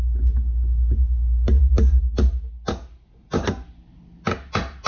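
Ball-peen hammer tapping a motorcycle shift shaft's male end into its mating female piece held in a vise, a tight fit. A low rumble runs under the first half. Then come a few spaced, sharp metal taps, and near the end a quicker even run of about four taps a second.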